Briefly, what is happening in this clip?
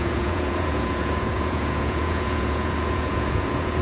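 A crane's engine running under load as it hoists its hook and cables.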